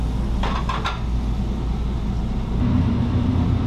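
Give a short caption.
Steady low hum of commercial kitchen equipment, with a few light clinks and scrapes of metal tongs against containers and a metal tray as food is lifted.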